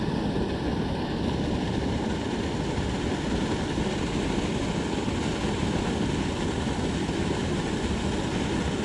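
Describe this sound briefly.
Water pouring from a spillway pipe into a creek: a steady, unbroken rushing.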